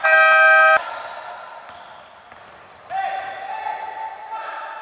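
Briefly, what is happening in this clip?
Live indoor basketball game: the ball bouncing on a hardwood court, sneakers squeaking and players calling out in a large, echoing hall.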